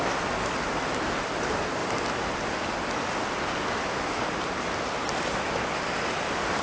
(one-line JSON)
{"title": "Trégastel, France - Sea, Wind & Rain", "date": "2015-03-02 12:24:00", "description": "La pluie tombe sur le sol meuble entre les arbres et la plage.Un peu de vent.\nSoft rain falling on soft dirt under some trees, next to the beach.A little wind.\n/Oktava mk012 ORTF & SD mixpre & Zoom h4n", "latitude": "48.84", "longitude": "-3.50", "altitude": "4", "timezone": "GMT+1"}